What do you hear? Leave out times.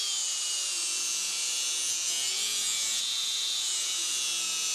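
Cordless DeWalt power tool running at high speed and cutting a bevel along the edge of a wood panel, its motor whine dipping and recovering as it bites into the wood.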